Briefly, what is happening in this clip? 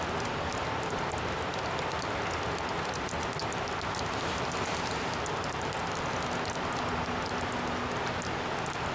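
Steady rush of flowing river water, with many small ticks and patters scattered over it.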